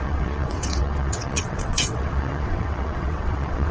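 A handful of small, sharp clicks from pins and a plastic pincushion being handled while fabric is pinned, bunched in the first half, the loudest about two seconds in, over a low steady room hum.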